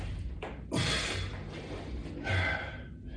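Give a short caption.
Ab roller exercise.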